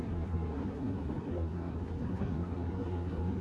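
Bombardier Innovia ART 200 light-metro train running at speed between stations, heard inside the car: a steady low rumble with no breaks or distinct knocks.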